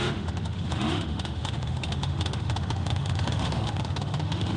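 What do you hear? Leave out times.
Off-road racing buggy's engine running and revving, its pitch rising and falling repeatedly over a steady low drone.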